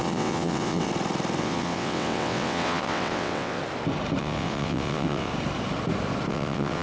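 Small fishing boat's engine running slowly on the water over a wash of sea and wind. From about halfway through, the engine beats out an even, slow knock of about two or three strokes a second.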